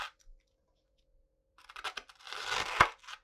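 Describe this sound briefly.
Close-miked test sounds.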